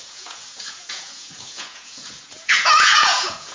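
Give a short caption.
A baby laughing in three short, loud bursts, the last the loudest.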